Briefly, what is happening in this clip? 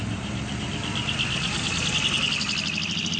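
Heavy diesel trucks, decorated Hino and Mitsubishi Fuso rigs, drive slowly past one after another, engines running with rises and dips as each one passes.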